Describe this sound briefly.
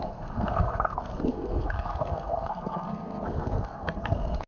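Underwater audio picked up by an action camera in its housing: a muffled, continuous water sloshing and gurgling.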